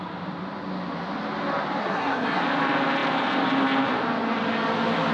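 Race car engine on the circuit, getting louder as a car approaches, its note dropping slightly about four and a half seconds in.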